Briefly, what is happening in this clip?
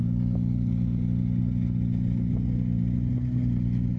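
An engine idling steadily close by, a loud, even low hum that barely changes in pitch.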